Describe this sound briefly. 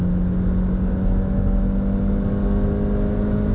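Cupra Ateca's 1.5 TSI four-cylinder turbo petrol engine, heard from inside the cabin.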